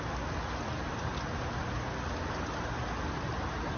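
Steady low rumble of road traffic crossing a highway bridge overhead, with no distinct events standing out.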